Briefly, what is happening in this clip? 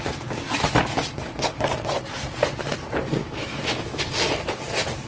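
A rolled paper poster being handled, unwrapped and unrolled.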